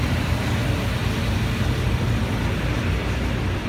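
Car wash high-pressure spray: hot, soapy solution blasted at about 800 psi from a robotic prep arch's nozzles onto a car. It is a steady hiss over a deep, unbroken rumble.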